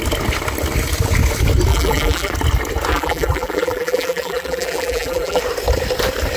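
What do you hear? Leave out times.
Water running from a plastic tank's tap into a plastic jug, a steady trickle and pour.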